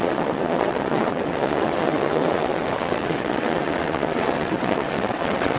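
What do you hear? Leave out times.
Wind rushing over a helmet-camera microphone on a moving 1987 Suzuki GSX-R 750 motorcycle, with the bike's running and tyre noise beneath.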